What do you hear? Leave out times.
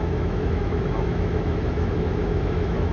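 Steady cabin drone of a Bombardier Q400's Pratt & Whitney PW150A turboprop and six-bladed propeller in flight, heard inside the cabin by the wing. A deep hum with a steady, higher propeller tone over it, even throughout.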